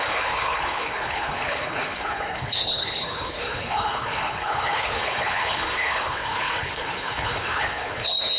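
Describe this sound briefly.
Indoor volleyball match sounds echoing in a large gym.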